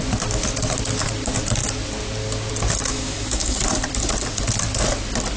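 Computer keyboard typing: quick runs of keystrokes, with a pause of about a second in the middle.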